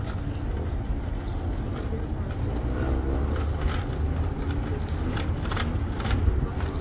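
Steady low rumble of car traffic, with faint voices of people passing by about three seconds in.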